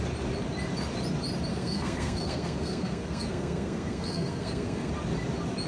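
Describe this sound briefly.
R68A subway car running at speed, heard from inside the car: a steady rumble of wheels on rail with a few faint clicks from rail joints.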